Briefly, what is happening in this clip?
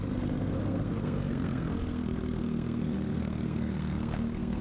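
Briggs & Stratton LO206 single-cylinder four-stroke kart engine running at race speed, heard onboard, its pitch rising and falling several times as the kart speeds up and slows through the track's bends.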